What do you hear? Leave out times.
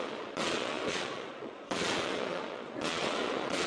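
Firework cake batteries firing in sequence.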